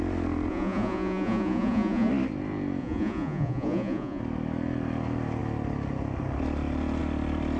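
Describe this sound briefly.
Dirt bike engine being ridden hard on a motocross track: the revs climb and drop again and again as the rider accelerates, shifts and backs off.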